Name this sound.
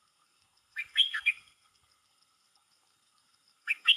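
bulbul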